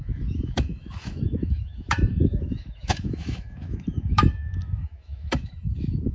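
A metal digging tool chopping into hard, stony ground while a planting hole is dug. There are five sharp strikes about once a second, some ringing briefly as the blade hits stone.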